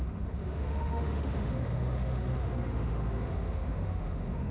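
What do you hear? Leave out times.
Inside a 2001 Mercedes-Benz O405NH city bus under way: the engine and drivetrain run with a steady low drone and road rumble.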